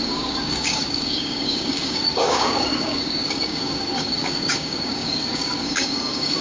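A steady, high-pitched insect trill runs throughout, under faint scraping and patting of gloved hands working potting soil around a bonsai's roots in a ceramic pot; the loudest scrape comes just under two and a half seconds in, with a few light clicks.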